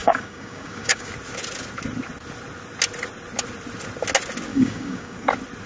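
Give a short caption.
Handling noise of someone working under a car on a garage floor: scattered small metallic clicks, knocks and rustles.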